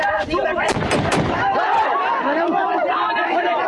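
A man loudly shouting a fukera, the Amhara warrior's boast chant, in a harsh, strained voice. About a second in come three sharp cracks in quick succession.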